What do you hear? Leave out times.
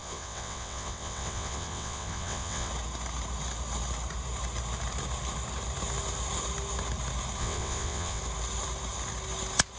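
Nico Funky Monkey ground fountain firework burning with a steady hiss and a few single sharp pops.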